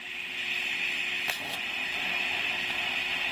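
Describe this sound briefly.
DC TIG welding arc hissing steadily while filler rod is fed in.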